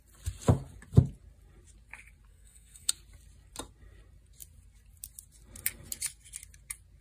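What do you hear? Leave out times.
Handling noise from an Ulanzi 16 mm clip-on phone lens: scattered clicks and a few sharp knocks as the clip and lens are taken off and put on the phone, and short scratchy rubbing while the lens barrel is twisted in gloved hands.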